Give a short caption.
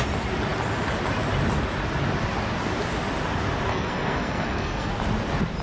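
Busy city street ambience: steady road traffic from buses and cars, with passers-by talking now and then and a few short sharp clicks.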